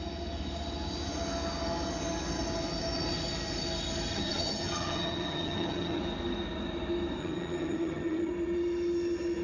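Passing train, its wheels squealing in several steady high tones over a low rumble; one steady tone grows louder from about five and a half seconds in.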